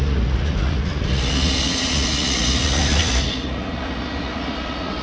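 Russian Railways EP20 electric locomotive with its passenger train: a heavy low rumble, with a band of high electrical whine from about one to three and a half seconds in. After that the rumble eases and the locomotive's steady electrical whine carries on with several held tones.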